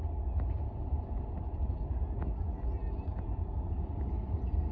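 Low rumble of an approaching freight train, slowly growing louder toward the end.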